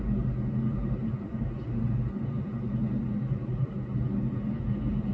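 Low, steady rumble of city road traffic, muffled by window glass.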